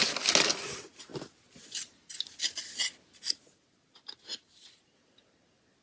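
Newspaper packing paper crinkling as it is pulled out of a cardboard box, fading over the first second or so, then a handful of small clicks and rustles as a miniature plastic sun umbrella is handled and opened.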